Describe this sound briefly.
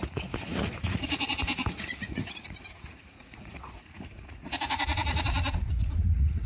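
Goats bleating again and again, one call after another, some high and wavering, from a herd of adults and young kids.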